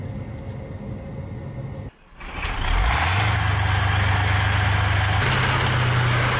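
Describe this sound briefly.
T-72A tank's V-12 diesel engine.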